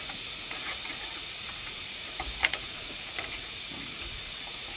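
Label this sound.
bamboo poles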